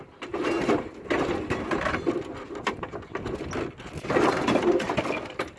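Rough scraping and clattering from hands-on work on a steel lawn mower deck, in two bouts, the first about two seconds long and the second about a second long, with scattered sharp clicks.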